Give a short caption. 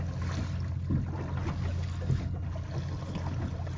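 Small boat at anchor with water slapping against its hull in irregular knocks over a steady low rumble of wind on the microphone.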